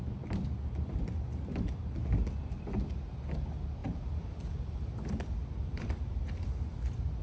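Footsteps of a person walking over a wooden deck and paving stones: irregular light clicks and scuffs about every half second to second, over a steady low rumble.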